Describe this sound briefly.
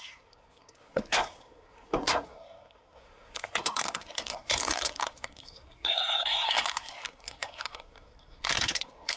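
A car tyre rolling over and crushing small objects one after another, including metal tins and plastic toy planes.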